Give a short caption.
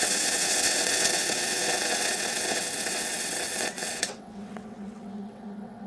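Arc welding: a steady, loud crackling hiss as a weld bead is run around a wheel bearing race inside a steel truck hub.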